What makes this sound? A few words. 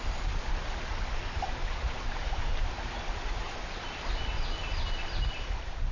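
river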